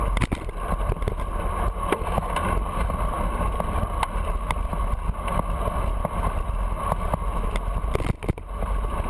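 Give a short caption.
Steady wind and road rumble on a handlebar-mounted camera's microphone while riding a bicycle in city traffic.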